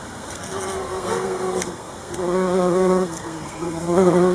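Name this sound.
bumblebee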